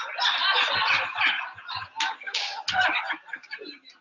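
A room of people laughing, with a few sharp claps a little over two seconds in.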